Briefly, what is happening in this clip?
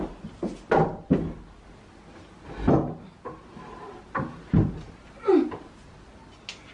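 Irregular knocks and thuds of household tidying by hand: sofa cushions being picked up and set down and light furniture being moved about, a dozen or so sharp bumps.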